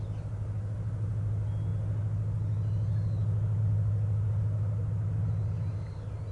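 Steady low engine drone, swelling slightly toward the middle and dipping briefly near the end.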